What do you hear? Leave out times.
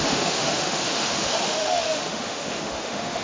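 Surf breaking and washing over shallow water at the shoreline, a steady rushing noise.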